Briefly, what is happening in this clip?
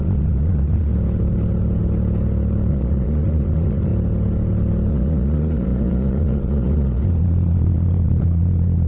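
Yamaha MT-07 (FZ-07) 689 cc parallel-twin engine running under way.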